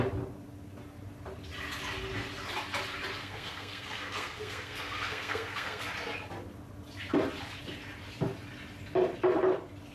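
Kitchen tap running into the sink for about five seconds, then four clinks and knocks of dishes or pots being handled.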